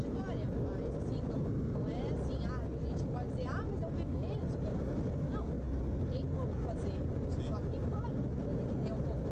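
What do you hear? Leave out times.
Steady road and engine rumble inside the cabin of a van driving along a highway, under a man's voice talking.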